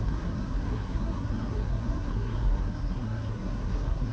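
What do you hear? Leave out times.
Vehicle driving along a highway: steady road and engine noise, mostly a low rumble.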